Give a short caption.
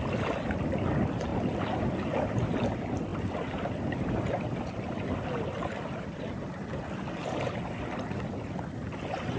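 Wind buffeting the microphone over the lapping of small waves, an uneven, gusty rushing with no steady engine tone.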